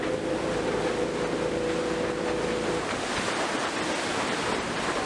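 Motorboat with twin outboard motors under way at sea: a steady engine hum over the rush of the churning wake and wind, the hum dropping away about three seconds in and leaving mostly the rush of water and wind.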